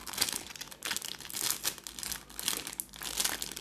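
Plastic ice cream bar wrapper crinkling and crackling as it is peeled open by hand, in a quick irregular run of crackles.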